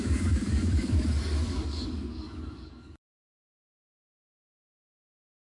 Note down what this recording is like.
karnevalszug mit balkonanimateur in ratingen am rosenmontag, project: social ambiences/ listen to the people - in & outdoor nearfield recordings